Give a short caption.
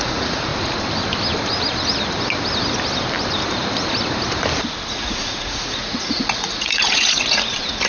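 Pour-over coffee being made.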